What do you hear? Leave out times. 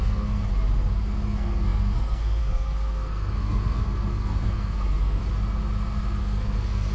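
A 2018 Dennis Eagle Elite 6 bin lorry's diesel engine running steadily while stationary, heard from inside the cab, driving the hydraulics of the rear loader and compaction blade.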